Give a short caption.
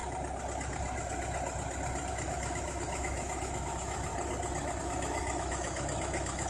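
Diesel engine of a BEML crawler bulldozer running steadily as the machine pushes wet soil with its blade.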